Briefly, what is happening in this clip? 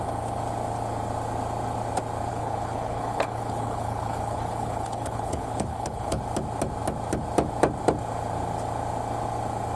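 MIG welder tacking a steel repair patch onto a VW T4 Transporter's step sill.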